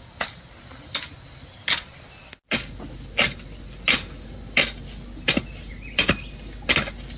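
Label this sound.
tool strikes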